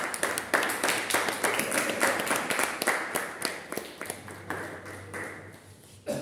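Audience applauding, many hands clapping at once; it starts just after the beginning and dies away about six seconds in.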